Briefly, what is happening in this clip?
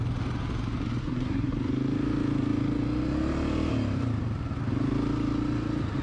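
Dirt bike engine running as the bike rides along.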